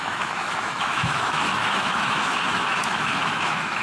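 An audience of delegates applauding: steady clapping with no voices over it, growing a little louder about a second in and easing slightly toward the end.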